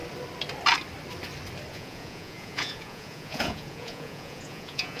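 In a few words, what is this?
cooking pot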